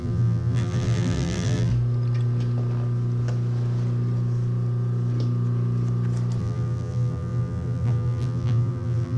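Sewing machine running with a steady hum while putting a few light tacking stitches through denim, to secure the corners of a darn on the seat of jeans. The jeans rustle as they are shifted under the presser foot about a second in.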